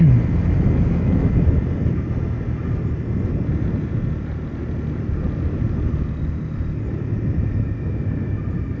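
Single-cylinder engine of a 2015 Honda CB300F motorcycle running at a steady pace while it is ridden.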